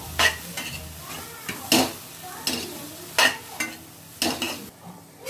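A spatula stirring and scraping chopped cabbage and onion around a hot pan over a faint sizzle, in about six separate strokes. The spice powders are being mixed into the fry.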